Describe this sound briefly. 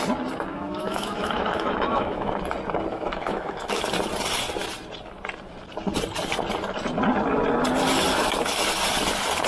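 Dirwin Pioneer 26x4 fat-tire e-bike being ridden over sticks, roots and leaf litter: tyres rolling and crunching through the leaves.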